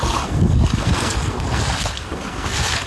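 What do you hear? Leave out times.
Wind buffeting the microphone in uneven gusts, with the rush of water, as a boat moves across floodwater.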